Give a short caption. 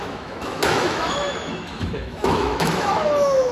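Squash rally: the ball struck by rackets and smacking off the walls and glass.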